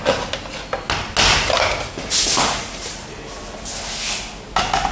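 Handling noise from a Makita DPB183 cordless band saw with its motor off: scattered clicks and knocks of its plastic and metal parts as it is adjusted and picked up, the sharpest about one and a half seconds in and a few more near the end, with some rustling between.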